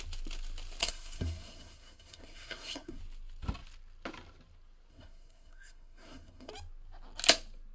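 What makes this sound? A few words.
box packaging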